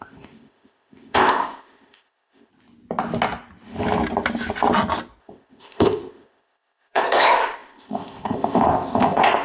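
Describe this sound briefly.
Irregular clicks, knocks and clatter of hard plastic and metal: Samsung 18650 lithium-ion cells being prised out of a DeWalt Flexvolt battery's plastic cell holder and set down on a wooden bench. The noises come in quick clusters with short pauses between.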